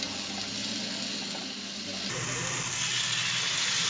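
Green chili peppers, carrot and garlic sizzling in hot oil in a nonstick frying pan. A little over two seconds in, the sizzle turns louder and brighter as marinated pork slices are tipped into the pan.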